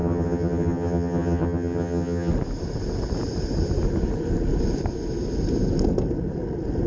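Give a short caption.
Wind rushing over the microphone of a bike-mounted camera, mixed with the tyre and road noise of a road bike riding fast on wet tarmac.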